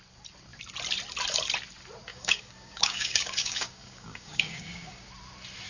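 Water dripping and trickling as wet hands squeeze and rub lime-soaked maize kernels in a plastic bowl, with the kernels shifting and a few sharp clicks.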